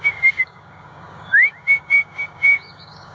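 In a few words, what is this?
whistling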